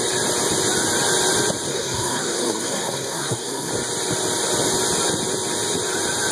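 KMG-style belt grinder running steadily, with a steel cleaver blade held against the moving belt and being ground.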